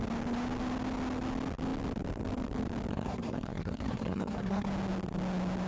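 Street stock race car's engine running hard during a dirt-track race, heard loud from inside the cockpit over a dense wash of noise. The engine note climbs slightly, drops for a moment about one and a half seconds in, then eases lower, with another brief drop near the end.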